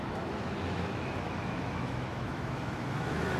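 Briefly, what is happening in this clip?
Steady city street traffic rumble.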